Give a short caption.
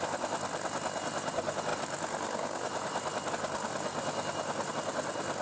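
Bell UH-1 Huey helicopter running on the ground after start-up: its turbine engine and two-blade main rotor turning, with a fast, even beat from the blades over the engine's steady noise.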